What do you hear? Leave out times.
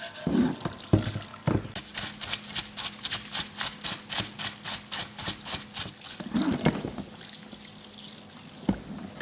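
Cleaning fluid pouring from a parts-washer nozzle over a magnesium Porsche 915 transmission case while a brush scrubs it in bursts of quick strokes.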